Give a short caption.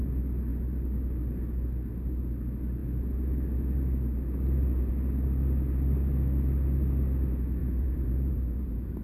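Wind buffeting a GoPro HD2 camera carried aloft on a kite line.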